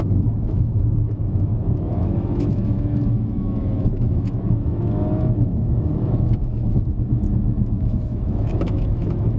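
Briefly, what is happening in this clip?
BMW F30 330i's turbocharged four-cylinder engine heard from inside the cabin as the car is driven briskly up a winding hill road. The engine pitch rises and falls several times with throttle and gear changes, over a steady drone of road and tyre noise.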